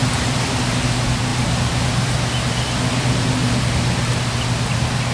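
Steady outdoor background noise: an even hiss with a low, steady hum beneath it, and no distinct hoofbeats or other events standing out.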